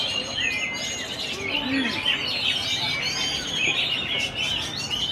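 Caged oriental magpie-robins (kacer) singing together, a dense, overlapping chorus of quick whistles, chirps and trills with no pause.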